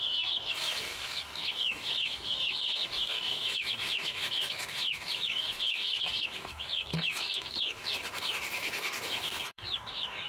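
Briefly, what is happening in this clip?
A brood of baby chicks peeping constantly: many short, high, falling cheeps overlapping.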